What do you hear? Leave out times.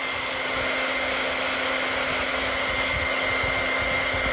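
Hand-held electric hair dryer running steadily, blowing hot air onto the mounting pad of the car's trunk lid. It gives a steady rush with a thin whine.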